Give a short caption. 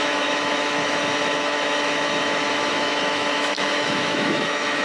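Steady machine whir with several constant whining tones, like fans or blowers running, and a few sharp ticks.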